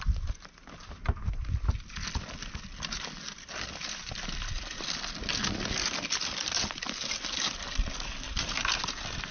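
Dry, leafless branches dragged over stony ground, their twigs scraping and crackling against the rocks, with crunching footsteps on loose stones. It builds up about one and a half seconds in and is loudest around the middle.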